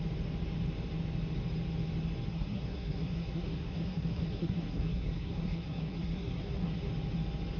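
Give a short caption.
Robinson R66 turbine helicopter in steady level flight, heard from inside the cabin. A constant low drone from the rotor and turbine runs with a few steady higher whining tones above it.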